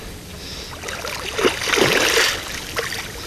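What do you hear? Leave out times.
Hooked striped bass thrashing at the surface of shallow water as it is led in on the line, several short splashes.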